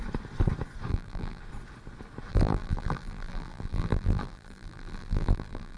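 Mountain bike rattling and knocking as it rides fast down a rough dirt singletrack, with irregular jolts over bumps and roots and the hardest hit a little under two and a half seconds in, over a steady rush of tyres on dirt.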